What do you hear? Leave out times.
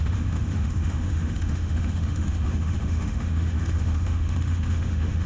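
Drag-race car engines running at the strip.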